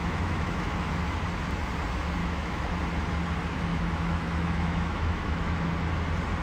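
Steady road and engine noise inside a moving car's cabin, a constant low drone under an even rushing hiss.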